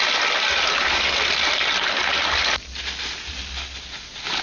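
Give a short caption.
Apple snails being scrubbed by hand with salt in an aluminium basin of water.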